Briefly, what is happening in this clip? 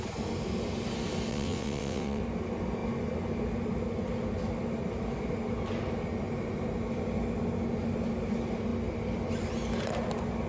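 Steady machine rumble with a low hum.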